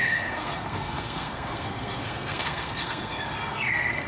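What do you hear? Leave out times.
An animal call.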